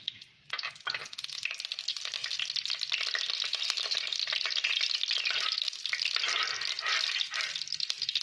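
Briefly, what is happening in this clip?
Ghee sizzling and crackling in hot oil in a clay pot.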